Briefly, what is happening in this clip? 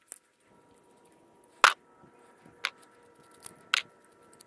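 A string of sharp small metallic clicks and taps as the screws are backed out and the metal cover is lifted off a Honda ATV's thumb-throttle housing.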